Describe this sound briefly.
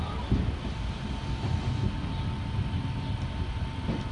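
Nankai electric commuter train heard from the driver's cab, running on the rails with knocks over rail joints, and slowing into a station as a falling electric whine comes and goes.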